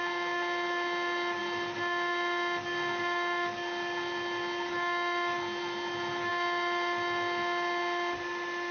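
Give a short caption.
CNC router spindle whining at a steady high pitch while its bit cuts a rotating acrylic cylinder.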